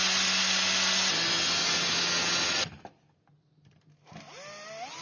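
Electric power tool motor running loud and steady at a high pitch, then cut off suddenly about two and a half seconds in. About a second later a motor briefly spins up with a rising whine and stops again.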